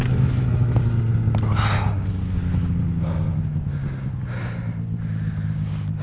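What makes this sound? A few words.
snowmobile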